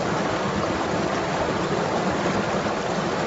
Soundscapes > Nature
River layers 03
Layers of river and waterfall sounds at the Loup of Fintry. Recorded in ORTF using Line audio CM4's.
casade, field-recording, nature, river, water, waterfall